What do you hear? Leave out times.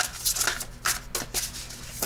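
Tarot deck being shuffled by hand: a continuous run of quick, uneven card flicks and taps as the cards are pushed through the hands.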